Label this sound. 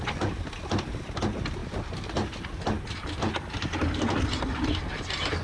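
winch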